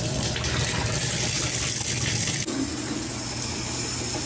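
Water running hard from a bathtub faucet into the tub. About two and a half seconds in the sound changes abruptly to a softer, duller rush, as the flow switches over to the showerhead spraying against the tiled wall.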